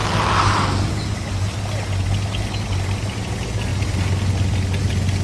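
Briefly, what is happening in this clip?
Several classic cars and hot rods driving slowly past one after another, their engines running at a low idle.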